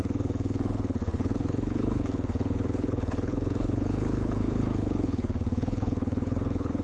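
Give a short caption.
Dirt bike engine running steadily.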